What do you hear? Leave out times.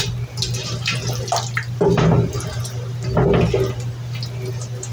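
A spatula scraping and tapping against a metal pot while chicken drumsticks in a thick sauce are stirred.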